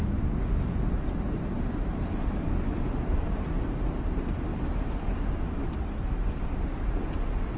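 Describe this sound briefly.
Steady low rumble of a car driving on a snow-covered road, heard from inside the cabin.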